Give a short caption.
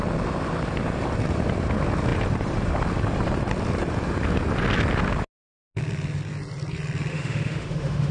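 Motorcycle engine running on the move, with rushing road and wind noise.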